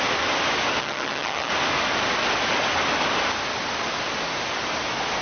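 Steady rushing of water, an even roar with no distinct splashes. About three seconds in it drops slightly in level and loses some of its hiss.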